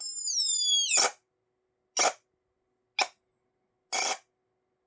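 Laptop speakers glitching on a Nahimic SteelSeries HD audio chipset under Debian 12. A high-pitched squeal glides downward for about a second, then four short crackling pops come about a second apart. It is a sound-output fault on this chipset, not the audio being played.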